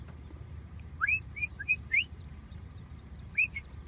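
A songbird singing over a steady low hum: a quick run of four short rising whistled notes about a second in, then two more notes near the end.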